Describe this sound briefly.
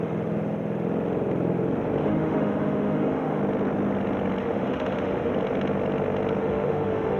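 Tohatsu 5 hp outboard motor running steadily, pushing a small boat along under way.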